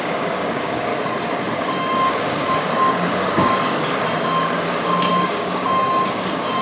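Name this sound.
reversing alarm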